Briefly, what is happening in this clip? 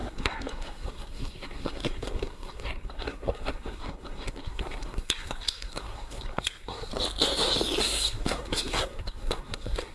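Close-miked eating sounds: a person sucking and chewing cooked shellfish, a dense run of wet smacks and clicks.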